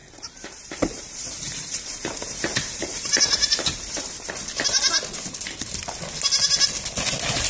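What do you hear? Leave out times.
Goats bleating.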